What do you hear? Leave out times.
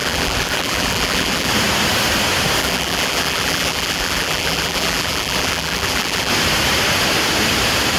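The Todtnau Waterfalls cascading down a rock face: a steady rush of falling water.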